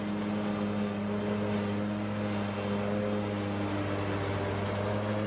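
Ferris zero-turn riding mower's engine running steadily as the mower drives over grass, a low, even drone.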